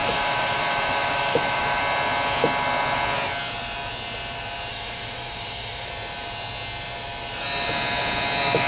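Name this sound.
heat gun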